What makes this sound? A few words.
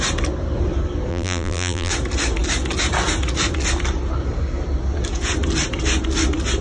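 spray bottle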